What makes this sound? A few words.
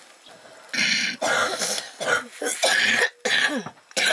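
cough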